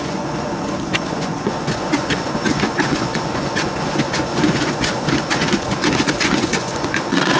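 A metal utensil stirring and tossing noodles in a stainless steel wok, clicking and scraping against the pan at an irregular pace over a low steady hiss. Near the end there is a louder scrape lasting about half a second.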